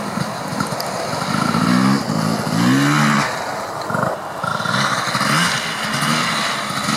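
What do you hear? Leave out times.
Beta RR 300 two-stroke single-cylinder enduro bike with a full FMF exhaust, revving in repeated bursts, the pitch rising with each twist of the throttle.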